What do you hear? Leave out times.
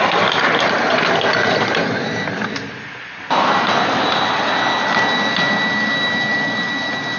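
Miniature ride-on locomotive running on a small-gauge track, its wheels clicking sharply over the rail joints as it draws near and passes.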